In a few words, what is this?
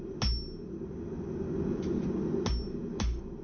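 anvil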